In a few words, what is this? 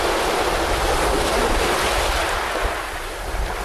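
ocean waves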